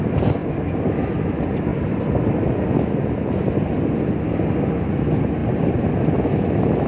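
Steady rumble of a boat's engine mixed with water rushing past the hull, with wind on the microphone.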